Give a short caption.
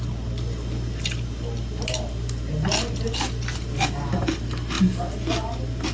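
Close-up mouth sounds of eating rice vermicelli, fried tofu and raw vegetables.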